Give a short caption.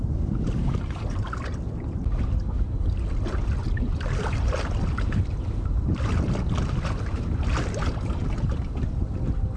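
Small fishing boat under way on its outboard motor: a steady loud rumble, with wind buffeting the microphone and frequent crackling splashes.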